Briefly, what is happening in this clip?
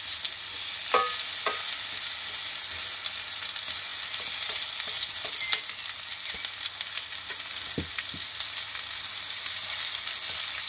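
Apple wedges sizzling in a hot nonstick frying pan. The sizzle starts just as they are tipped in and carries on steadily, while a wooden spatula turns them with a few sharp knocks and scrapes against the pan.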